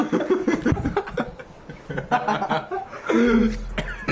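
Young men laughing and coughing, mixed with indistinct talk; the coughing comes from the burn of very hot chicken wings.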